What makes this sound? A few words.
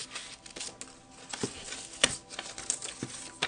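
paper peeling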